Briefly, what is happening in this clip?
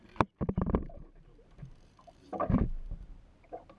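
Water slapping and splashing against a small boat's hull in uneven bursts, with a couple of sharp knocks.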